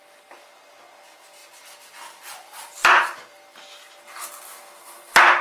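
Kitchen knife slicing rings off a peeled coconut kernel: the blade scrapes through the hard white flesh, then knocks sharply on the wooden cutting board as it cuts through, twice, about two and a half seconds apart.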